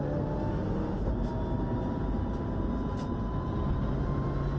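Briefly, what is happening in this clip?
Rally car's engine and drivetrain at full speed, heard from inside the cabin: a loud, steady run with a whine that climbs slowly in pitch as the car accelerates.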